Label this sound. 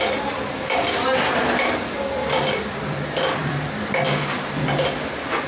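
ticking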